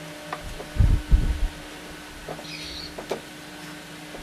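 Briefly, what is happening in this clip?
Wooden boards knocked and set down on a wooden workbench as they are positioned by hand.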